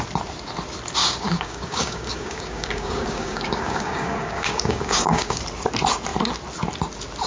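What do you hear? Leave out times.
A small white dog licking a man's nose and face close to the microphone: irregular wet licks and tongue smacks.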